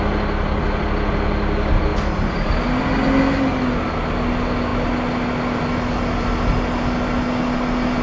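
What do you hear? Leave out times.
A heavy-equipment diesel engine running steadily at idle, its note lifting briefly a few times.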